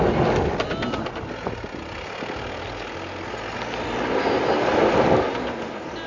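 A Toyota Land Cruiser Prado 90's engine working under load as it climbs a rutted dirt track, its revs rising and falling and swelling louder about two-thirds of the way through.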